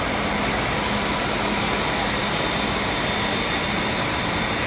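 Steady drone of a train heard from aboard as it moves through a station: engine and running noise with an even low hum.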